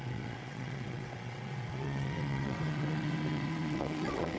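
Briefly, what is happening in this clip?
Yamaha 115 outboard motor towing at speed.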